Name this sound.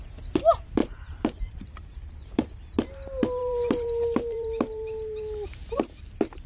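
wood knocking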